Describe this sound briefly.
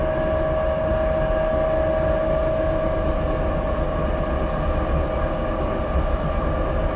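An EN57 electric multiple unit's motor car running at steady speed, heard from inside the passenger compartment.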